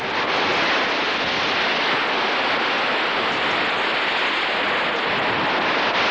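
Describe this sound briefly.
Sea surf on a beach with wind buffeting the microphone: a steady rush of noise with uneven low gusts.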